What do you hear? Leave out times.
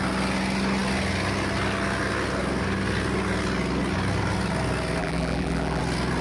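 John Deere 5210 tractor's diesel engine running hard and steady under heavy load, pulling a disc harrow through the soil.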